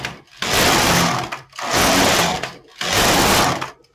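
Domestic knitting machine carriage being pushed back and forth across the needle bed, knitting rows: about four passes, each a noisy mechanical run of roughly a second, with a brief pause between them as the carriage changes direction.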